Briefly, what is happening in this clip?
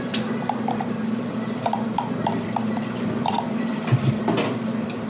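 A metal spoon tapping and scraping against a clear plastic blender jug and cups as a thick blended drink is scooped out, in scattered sharp clicks. A steady low hum runs underneath.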